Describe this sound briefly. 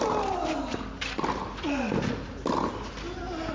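A tennis rally on clay.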